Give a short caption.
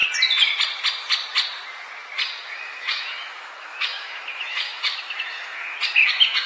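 Birds chirping and singing: a busy, continuous run of short chirps, trills and quick rising and falling whistles.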